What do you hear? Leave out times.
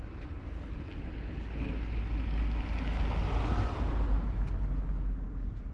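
A car passing by on the street.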